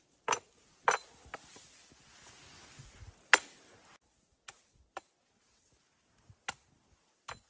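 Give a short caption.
Sharp, irregular cracks and snaps of wood as branches are handled and broken, with a faint hiss behind them.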